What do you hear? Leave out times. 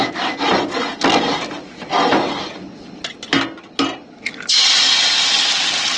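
Food sizzling on a griddle over a Coleman propane camp stove, with a metal spatula scraping against the griddle in runs of quick strokes.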